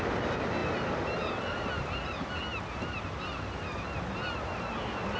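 Steady rush of sea surf breaking and washing on a shingle beach, with wind, and many short high bird chirps scattered over it, thickest from about a second in.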